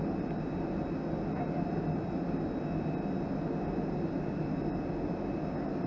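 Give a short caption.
Steady drone of a parked airliner's machinery heard at its boarding door: a continuous noisy hum with a faint thin whine above it.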